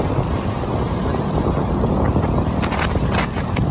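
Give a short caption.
Motorbike riding through city traffic: engine and road noise with wind rumble on the microphone.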